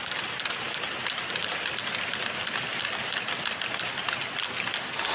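Hockey rink ambience: scattered sharp taps of sticks and skates on the ice, a few a second and irregular, over a steady hiss.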